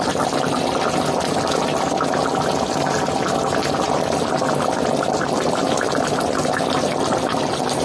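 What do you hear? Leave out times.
Chicken curry gravy boiling in an open metal kadhai, a steady dense crackle of popping bubbles. The curry, with potatoes and hot water added, is at a full boil.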